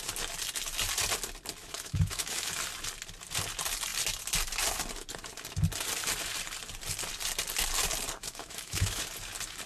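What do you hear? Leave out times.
Foil trading-card pack wrappers crinkling as they are handled and torn open, with a few light thumps of packs or cards set down on the table.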